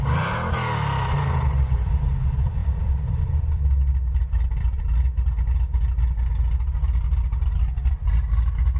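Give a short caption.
1970 Dodge Dart Swinger's freshly overhauled engine, fitted with a new intake, idling with a steady deep exhaust rumble at the tailpipe.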